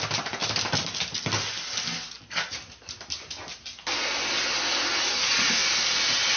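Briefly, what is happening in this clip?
Quick clicks and scuffles of a wet miniature dachshund's claws on a wooden floor as it runs about.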